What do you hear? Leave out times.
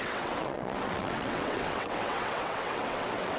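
Loud wind rushing over the microphone of a paraglider pilot's camera in flight, a rumbling roar whose hiss drops away and surges back several times as the airflow changes.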